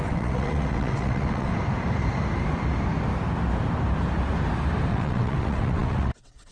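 Heavy road traffic: a steady rush of engine and tyre noise. It cuts off abruptly near the end, leaving a moment of faint clicks before silence.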